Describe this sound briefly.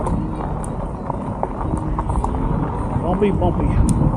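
Wind buffeting the helmet-mounted camera microphone and e-bike tyres rolling over a dirt road.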